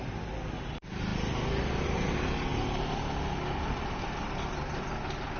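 Street traffic noise: vehicle engines running steadily under a general road hum, with a brief break about a second in, after which it is a little louder.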